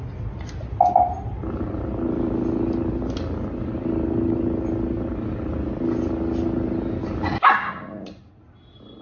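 A small dog gives a short double bark, then a low steady rumbling sound runs in three stretches of about two seconds each. It ends in a sharp louder cry.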